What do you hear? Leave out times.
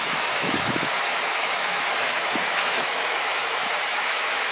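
Steady background hiss, with a few faint, soft knocks of a knife cutting through a block of paneer onto a wooden cutting board.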